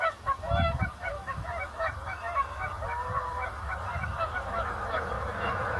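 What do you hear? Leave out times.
A flock of geese honking in the distance.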